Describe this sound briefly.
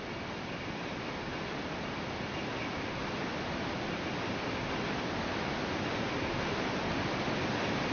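Rushing white water of the Barnafoss waterfall, a dense, even rush of noise that swells steadily louder.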